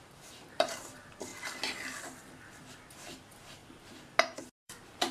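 Metal spoon scraping and clinking against a stainless steel bowl while stirring a thick, crumbly mix of soaked semolina, flour and sugar. A few sharp clinks stand out, the loudest near the end.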